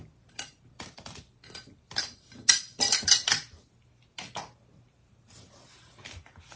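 Small hard objects clicking and clattering on a tabletop as things are moved aside to clear space, with a dense run of louder clicks a little past the middle.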